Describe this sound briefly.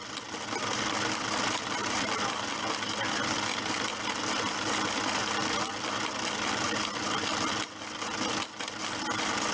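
Scale-model mobile rock crusher running, small stones rattling and clattering through it in rapid, irregular clicks over a steady high-pitched whine.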